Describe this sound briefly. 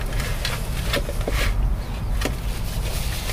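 Close-up eating sounds: chewing and mouth noises with a few faint, short crisp clicks, over a low steady hum.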